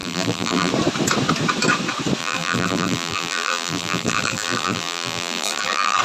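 Irregular light clicks, knocks and rattles of metal parts being handled as the electric bicycle's BLDC hub motor, wheel and stator are moved about, with a cluster of sharper clicks near the end.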